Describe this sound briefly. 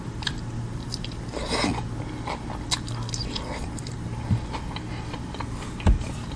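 Close-miked chewing and wet mouth clicks of someone eating roast lamb and kabsa rice.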